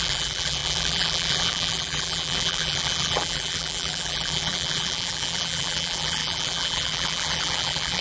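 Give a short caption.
Horizontal band sawmill running, its blade cutting lengthwise through a log. It makes a loud, steady, high hiss with no breaks.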